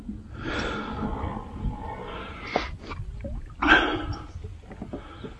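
A man's heavy, noisy breaths close to the microphone, three of them in a row, over a low steady rumble.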